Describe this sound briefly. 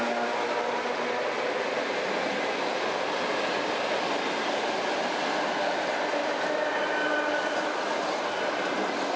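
ED4M electric multiple unit running past close by.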